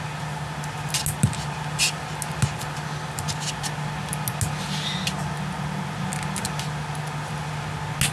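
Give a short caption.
Small plastic building bricks clicking and snapping together as they are handled and pressed into place: a scattered series of sharp clicks.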